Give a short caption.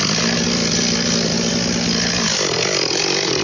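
Two-stroke chainsaw cutting into a log.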